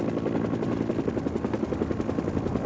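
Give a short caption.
Helicopter rotor and engine running steadily, with a fast, even chop throughout.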